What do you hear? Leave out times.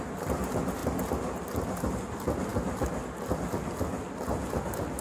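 Large stadium crowd of football supporters making a loud, steady din, with many hands clapping through it during the player calls.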